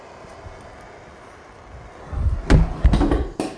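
A lit propane torch being dropped: a low rumble, then several sharp clattering knocks within about a second as the metal torch hits and bounces, its flame blowing out.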